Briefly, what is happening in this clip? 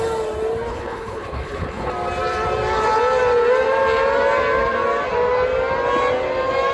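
Racing car engine lapping the circuit, its note rising and falling with the revs as the car accelerates and changes gear.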